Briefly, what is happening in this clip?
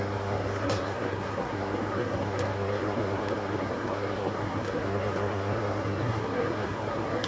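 Wet squishing and chewing of rice and curry being eaten by hand, over a steady hiss and low hum.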